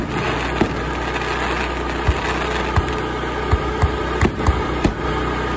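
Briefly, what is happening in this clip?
Aerial fireworks display: shells launching and bursting in a rapid, irregular string of bangs, coming thicker as the display builds.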